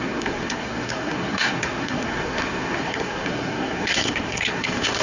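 Plastic casing of a Singer TV remote being pried apart along its seam with a screwdriver: scattered small clicks and snaps of the plastic clips, a sharper snap about one and a half seconds in, and a quick run of clicks near the end.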